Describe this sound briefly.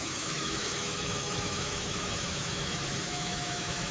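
Sawmill band saw running and cutting teak logs, a steady loud hiss with faint shifting tones that grows gradually quieter.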